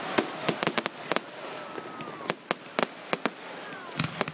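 Fireworks bursting overhead: an irregular run of sharp cracks and bangs, several a second, from exploding shells and crackling stars. A heavier, deeper boom comes a little past four seconds.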